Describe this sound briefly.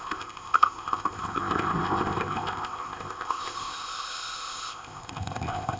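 Scuba diver breathing through a regulator underwater.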